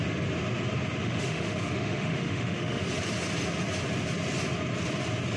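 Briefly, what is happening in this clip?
Steady whirring noise of an electric fan, with a few light clicks and knocks of vegetables and utensils handled at a sink.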